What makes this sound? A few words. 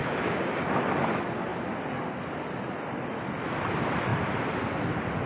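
ocean waves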